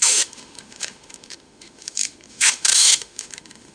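Masking tape being peeled off the roll in short rasping pulls: a brief one just after the start, then a longer, louder pull about three seconds in.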